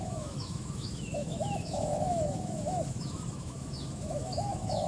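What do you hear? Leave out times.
Spotted dove cooing over and over in short phrases of several low, rolling notes, with brief pauses between phrases. Thin, high, quick chirps from a small bird run over it.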